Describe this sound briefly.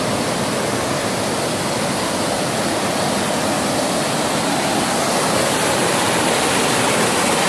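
Mountain stream rushing over small rock cascades.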